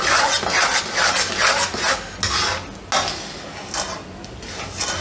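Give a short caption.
A spatula stirring and scraping a thick mawa and sugar-syrup mixture around a metal kadai, with irregular rubbing strokes. Now and then there is a sharp click as it knocks the pan.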